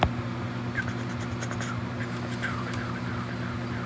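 A stylus tip on an iPad's glass screen while erasing: one sharp tap just after the start, then light scratching strokes, over a steady low hum.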